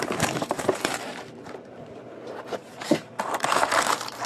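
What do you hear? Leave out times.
Plastic shrink-wrap crinkling and tearing as it is stripped off a cardboard trading-card box, in irregular rustling bursts, with the cardboard box being handled and opened.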